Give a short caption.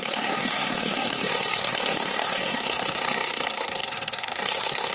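Mahindra 575 DI tractor's four-cylinder diesel engine running steadily as it pulls a tine cultivator through dry soil.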